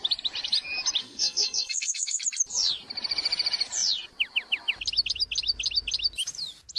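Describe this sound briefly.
Algerian goldfinch singing.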